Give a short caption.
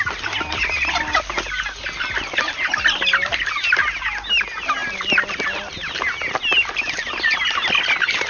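A large flock of hens and young chickens clucking and chirping without pause while they feed.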